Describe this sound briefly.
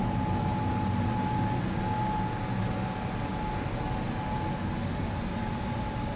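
Industrial stainless-steel microwave sterilization machine running with a steady mechanical noise and a low hum.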